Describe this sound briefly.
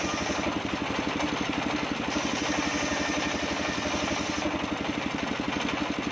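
Engine-driven mobile circular sawmill running steadily, its belt turning the saw blade as waru wood boards are fed through and ripped.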